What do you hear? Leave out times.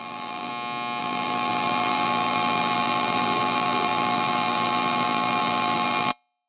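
Electrical buzzing hum of a high-voltage transmission line, the humming or hissing noise put down to corona discharge around the conductors.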